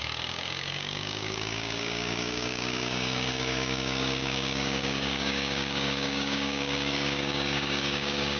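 Swaraj 855 and Sonalika DI 55 tractor diesel engines straining at full load in a tractor tug-of-war. The engine note climbs in pitch over the first four or five seconds, then holds steady while growing louder.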